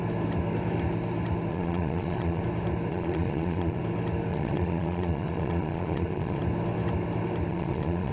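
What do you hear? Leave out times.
Moomba XLV wake boat's inboard engine running at a steady, unchanging pitch while towing at surf speed, over the rush of churning wake water.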